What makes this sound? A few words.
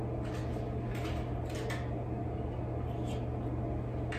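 food handling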